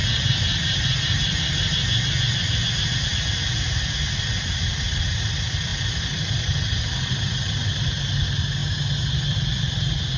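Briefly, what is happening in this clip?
Steady chorus of forest insects, a high, fast-pulsing trill, over a low rumble.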